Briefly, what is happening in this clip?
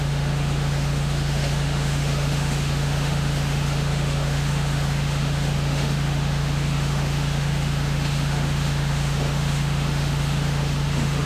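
Pressure washer engine running at a steady speed under load, with the even hiss of water spraying from the wand during the rinse.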